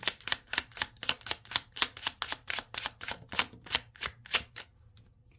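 A deck of tarot cards being shuffled by hand, the cards snapping against each other in a quick run of about six or seven clicks a second that stops about five seconds in.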